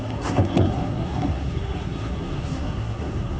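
A car running with a steady low rumble, broken about half a second in by two sharp clicks a moment apart, the second the louder.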